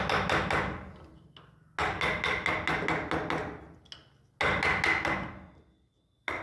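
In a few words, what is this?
hammer and chisel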